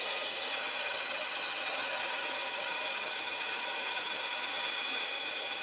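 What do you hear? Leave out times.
Band saw running and ripping a thin strip of wood along marked lines to cut out a guitar's tapered end wedge.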